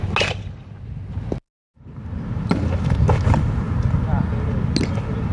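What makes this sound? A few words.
baseball mitt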